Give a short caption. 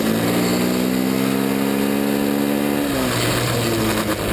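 Yamaha quad bike's engine running under throttle.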